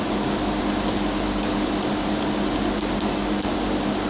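A few faint computer keyboard keystrokes, scattered clicks mostly in the second half, over a steady low hum.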